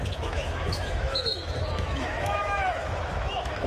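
Live basketball game sound in an arena: a steady crowd rumble with the ball bouncing on the court, and a short high squeak about one and a half seconds in.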